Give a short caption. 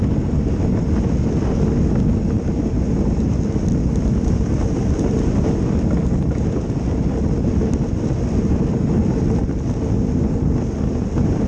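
Ice boat sailing over lake ice: the steel runners make a steady rumbling hiss on the ice, mixed with wind buffeting the microphone.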